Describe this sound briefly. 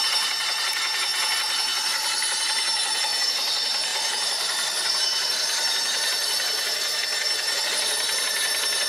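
Tsuzumi X25 electric airless paint sprayer running steadily, its motor and piston pump going as fluid is pumped out through the drain valve.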